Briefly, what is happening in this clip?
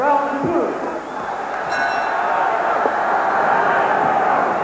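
Boxing arena crowd: a hubbub of many voices and shouts, with scattered voices early on.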